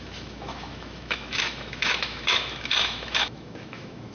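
A spatula scraping across a frying pan through thick, creamy risotto, in a quick run of about seven scrapes.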